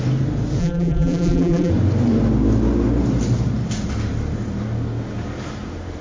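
A low rumble that swells about two seconds in and fades toward the end.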